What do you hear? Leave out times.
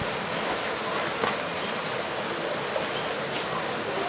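Dry branches and leaf litter rustling as hikers crawl through a tangle of dead brush, a steady hiss with a few faint crackles and snaps.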